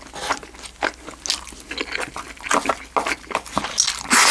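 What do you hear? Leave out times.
Close-miked chewing and crunching of green onion and thin-sliced pork belly: many small crisp crunches and clicks, with a few longer, louder noisy stretches.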